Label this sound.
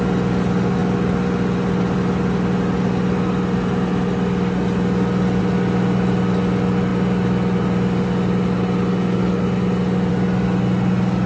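diesel engine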